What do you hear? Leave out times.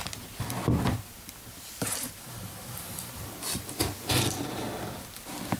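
A knife cutting into a chocolate ganache tart with a shortcrust pastry shell: irregular rubbing and scraping with knocks.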